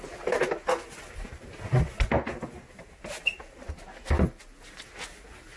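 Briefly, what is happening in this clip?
Wooden dining chairs being handled and set down on a tile floor: irregular knocks and bumps of wooden legs and frames, spread unevenly with short quiet gaps between them.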